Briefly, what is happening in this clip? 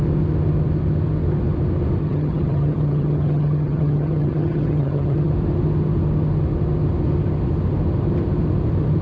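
Steady cabin noise inside an Airbus A320-214 in descent, heard at a window seat over the wing. Air rushes along the fuselage under a constant low hum from the CFM56 engines.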